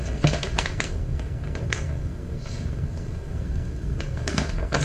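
Computer keyboard being typed on: scattered, irregular key clicks in a cluster near the start and another near the end.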